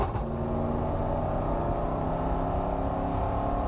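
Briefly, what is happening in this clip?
IROC Camaro race car's engine heard from inside the caged cabin under hard acceleration, pitch climbing in long pulls.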